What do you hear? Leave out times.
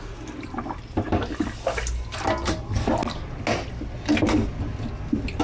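Raw deboned, marinated chicken being handled and turned right side out in a steel pot: irregular soft wet sounds and small knocks.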